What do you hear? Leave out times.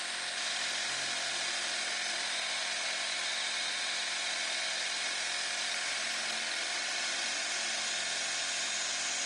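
Optimum BF20L milling machine, CNC-retrofitted, with its spindle running steadily while an end mill profiles aluminium plate.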